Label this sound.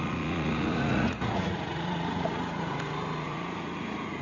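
motorcycle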